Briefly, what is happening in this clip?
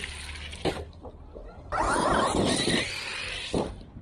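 Traxxas E-Revo 2 RC car's electric motor and drivetrain whining in several bursts, rising and falling in pitch as it speeds up and slows, with rushing noise from the tyres.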